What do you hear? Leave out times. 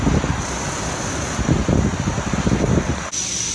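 Wind buffeting a phone's microphone.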